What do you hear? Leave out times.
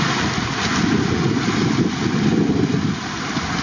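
Water rushing steadily over a rocky ledge, with wind buffeting the microphone in gusts.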